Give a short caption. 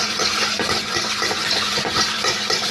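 Long bar spoon stirring crushed ice in a glass carafe: a steady run of clinks and crunching as the spoon works through the ice against the glass, lifting the settled brown sugar from the bottom. A faint steady hum sits underneath.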